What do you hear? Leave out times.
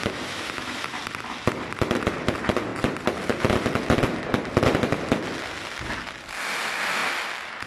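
Firework batteries firing a rapid run of shots, the launches and aerial bursts going off as a dense string of overlapping bangs.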